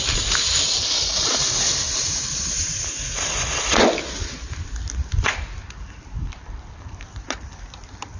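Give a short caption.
Funke Drachenflug day firework going off.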